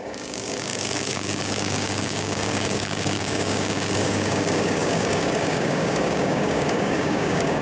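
High-voltage arc from a microwave-oven transformer at about 2000 volts, burning through a tree branch at the wire contacts. It is a loud, steady buzzing hum with crackling sizzle, and it builds up over the first second.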